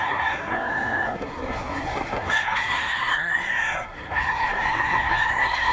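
Several gamefowl roosters crowing, one call overlapping the next throughout, with the odd cluck.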